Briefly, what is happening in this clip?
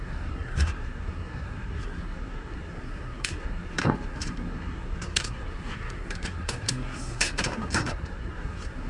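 Small clicks and light knocks of a screwdriver working the screws of a portable suction aspirator's plastic housing, and of the plastic parts being handled, over a steady low hum.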